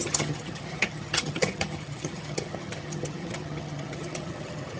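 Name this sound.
phone parts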